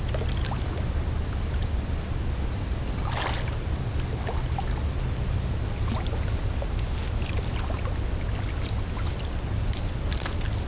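Steady low rumble with scattered light ticks and a short splash-like rush about three and a half seconds in, while a channel catfish is played on a spinning rod and reel at the water's edge.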